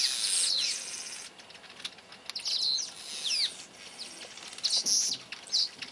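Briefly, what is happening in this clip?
Village weavers chattering: a dense stream of rapid, high chirps and trills that comes in bursts with short lulls.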